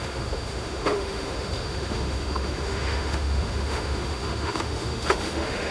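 A steady high-pitched insect drone, with a few faint taps about half a second in and near the end, over a low rumble of the camera being moved.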